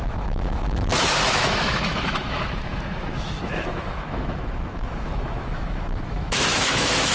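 Loud thunder from nearby lightning: a heavy low rumble, with a sudden sharp crack about a second in and another near the end.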